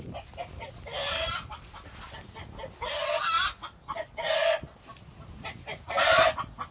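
A rooster calls four times in short cries about a second and a half apart, not its usual crow. The keeper ties the changed call to the rooster guarding a nest of eggs with a hen.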